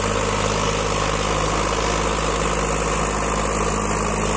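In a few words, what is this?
tractor engine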